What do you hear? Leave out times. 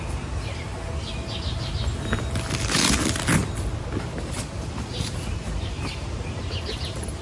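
Outdoor backyard ambience: birds chirping on and off over a steady low rumble.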